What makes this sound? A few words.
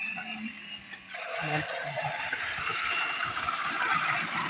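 gushing water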